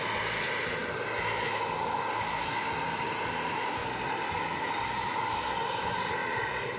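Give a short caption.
Turbine-powered radio-controlled scale Eurocopter EC135 model helicopter flying: a loud, steady turbine whine over a rushing noise. The whine's pitch bends down and up a few times as the model passes.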